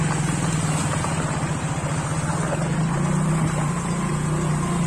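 Motorcycle engine running steadily at an even pitch, with a general wash of noise behind it.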